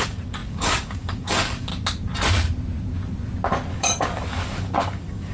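Ferro rod struck with a steel striker to throw sparks onto tinder. There are four long rasping scrapes about once a second, then a few shorter scrapes and clicks about three and a half to four and a half seconds in.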